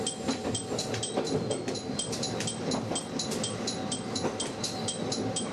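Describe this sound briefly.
A diesel railcar heard from the cab, rolling slowly into a station with wheel and running rumble and a rapid, even ticking.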